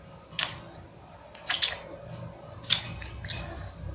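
Chopsticks clicking against a glass bowl while noodles are eaten from it: a few short, sharp clicks about a second apart, one of them doubled.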